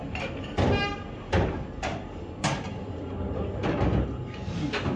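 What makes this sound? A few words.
pool balls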